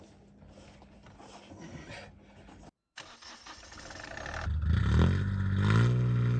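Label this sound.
diesel engine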